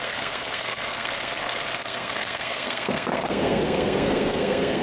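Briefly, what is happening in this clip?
Food sizzling in a frying pan.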